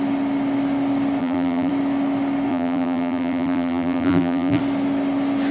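Steady hum with a constant low tone from running equipment. Two faint clicks in quick succession about four and a half seconds in.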